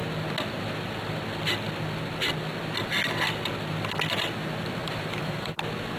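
Irregular sharp clicks and taps, several in quick runs about three and four seconds in, over a low steady hum.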